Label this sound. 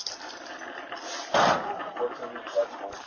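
handgun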